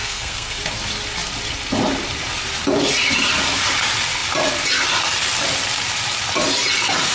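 Raw meat sizzling as it fries with sliced onions in hot ghee in a metal karahi, while a metal spoon scrapes and knocks against the pan as it is stirred. The sizzle grows louder about three seconds in.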